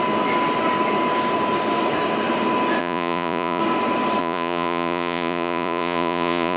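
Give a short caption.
An R188 subway car running at speed through a tunnel, heard from inside the car: a steady rush and rumble of wheels on rail, with a constant high tone and scattered light clicks.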